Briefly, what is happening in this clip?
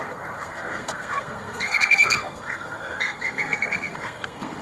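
A bird calling faintly in the background.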